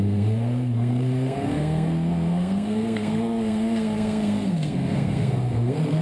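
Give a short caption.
Saab rallycross car's engine on individual throttle bodies, heard from inside the cockpit, revving hard.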